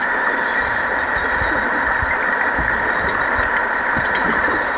The sound is recorded underwater at the quay on Kronholmen in Härnösand. It's a strong wind. The sound is recorded with hydrophonic microphones.